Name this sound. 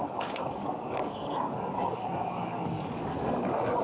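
wind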